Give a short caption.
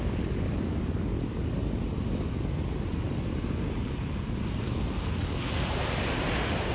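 Ocean surf breaking and washing on the beach, with wind rumbling on the microphone.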